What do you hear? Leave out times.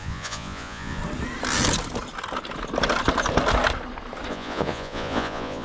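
Electric mountain bike riding down a rocky dirt trail: tyres crunching over dirt and stones with frequent clicks and knocks from the bike, over a steady low wind rumble on the microphone.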